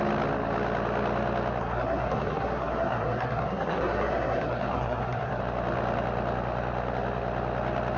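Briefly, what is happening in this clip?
The engine of a 6820 being started.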